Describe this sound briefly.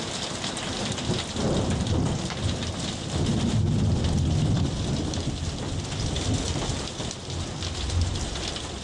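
Heavy rain with small hail falling steadily on leaves, paving and a tiled roof, a continuous hiss.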